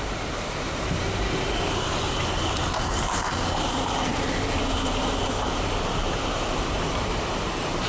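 Steady low rumble and hiss of outdoor ambience, with a short cluster of clicks about two and a half seconds in.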